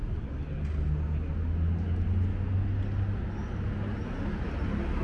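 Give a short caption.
Road traffic on a wide city street.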